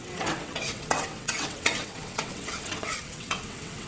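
Metal spatula scraping and knocking against a metal wok as sliced petai are stirred into hot oil, with a steady sizzle of frying underneath. The stirring strokes stop about three and a half seconds in, leaving only the sizzle.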